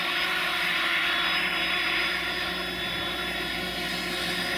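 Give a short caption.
Distant 060-DA (LDE2100) diesel-electric locomotive 60-0003-3 running, its turbocharged Sulzer engine giving a steady jet-like whistle of several held tones over a hiss. It gradually grows louder.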